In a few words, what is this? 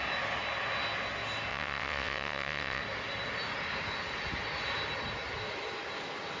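jet engine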